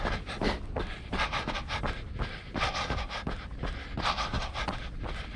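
A runner's own breathing, rhythmic panting close to the microphone, with footfalls on the path.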